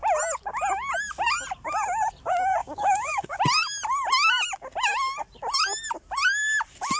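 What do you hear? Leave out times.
A litter of newborn shepherd puppies whining and squealing.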